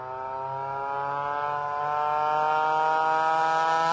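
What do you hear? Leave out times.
Vespa scooter with a Quattrini 144 cc two-stroke kit accelerating toward and past, its engine still a little cold.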